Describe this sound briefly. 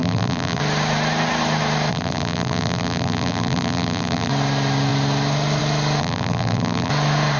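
Stock 2004 Dodge Ram 3500's 5.9-litre Cummins turbo-diesel inline-six held at high revs during a burnout, the rear tyres spinning.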